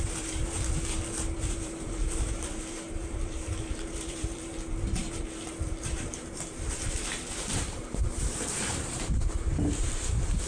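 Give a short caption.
A plastic-wrapped cardboard parcel being cut open and unwrapped by hand: scattered crackles, scrapes and clicks of plastic wrap, packing tape and scissors.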